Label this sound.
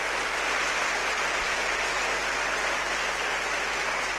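audience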